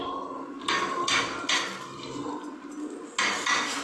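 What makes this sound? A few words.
pan stirring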